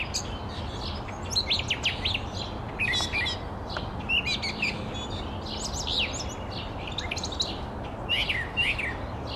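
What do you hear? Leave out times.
Brown thrasher singing a long run of short, varied phrases of quick high notes, each phrase different from the last, with only brief pauses between them. A steady low rumble sits underneath.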